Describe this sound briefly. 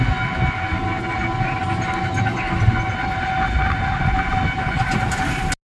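Battery-powered e-rickshaw (toto) riding along a road: a steady motor whine over road rumble.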